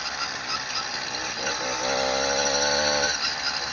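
Small two-stroke motorized-bicycle kit engine running at low road speed with a buzzing note. It gets louder for about a second and a half in the middle, then drops back.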